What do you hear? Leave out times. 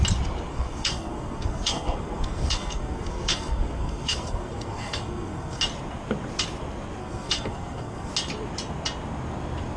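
Rope hauled hand over hand through pulley or ratchet rigging on a steel tower.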